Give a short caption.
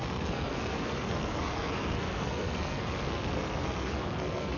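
Ares I five-segment solid rocket motor firing on a horizontal static test stand, mid-burn at full thrust: a loud, steady, unbroken rush of exhaust noise, heavy in the low end.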